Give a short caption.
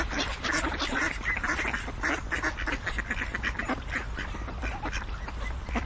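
A flock of ducks quacking, many short calls overlapping without a pause.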